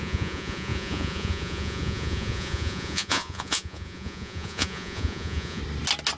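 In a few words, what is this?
pipe bursting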